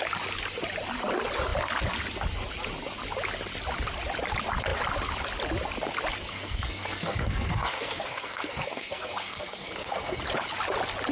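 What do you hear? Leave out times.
Double-bladed paddle stroking through lake water beside an inflatable canoe: irregular splashes and drips as the blades dip and lift, over a steady high buzz.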